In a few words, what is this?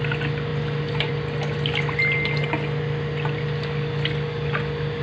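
rice washing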